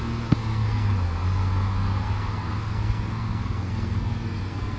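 Tractor engine labouring under load as it struggles over a canal bridge: a steady low drone that eases off slightly toward the end.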